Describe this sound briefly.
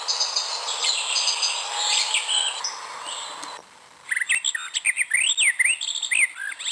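A Philips Wake-Up Light's alarm playing a recorded natural wake-up sound through its small speaker.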